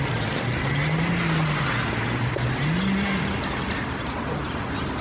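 Highway traffic: a vehicle engine's low hum rising and falling in pitch a few times over a steady rush of road noise, fading out after about three and a half seconds. A single sharp click about two and a half seconds in.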